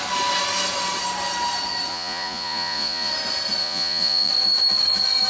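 Loaded coal hopper cars rolling slowly past, their steel wheels squealing in several steady high tones as the train brakes toward a stop. The shrillest squeal swells about three and a half to four and a half seconds in, over a soft rhythmic rumble of the wheels.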